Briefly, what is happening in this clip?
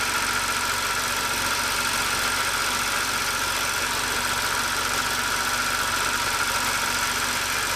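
Car engine idling steadily, heard close up in the open engine bay: a constant drone with a steady high whine over it.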